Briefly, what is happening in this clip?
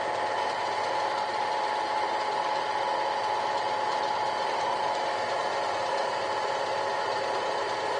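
Film projector running.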